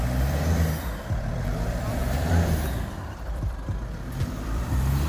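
Toyota Fortuner SUV's engine revving up and down under load while climbing a rocky off-road trail, with a few short knocks between the revs.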